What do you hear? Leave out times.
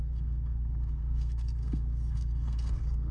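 Turbocharged Honda Civic Si 2.4-litre four-cylinder with aftermarket downpipe and exhaust, idling with a steady low drone as heard from inside the cabin.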